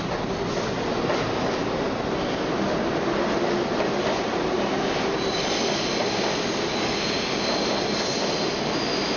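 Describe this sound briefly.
Budd-built R32 subway train pulling out of an underground station, its cars running steadily past on the rails.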